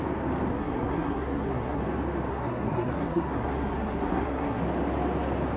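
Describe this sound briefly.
Steady road and engine noise heard from inside a car cruising at highway speed.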